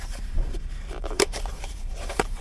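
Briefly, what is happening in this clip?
A series of short clicks and knocks, objects being handled and set down, over a steady low hum.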